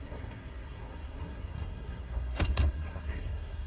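Car running at low speed, a steady low rumble, with two sharp clicks close together about two and a half seconds in.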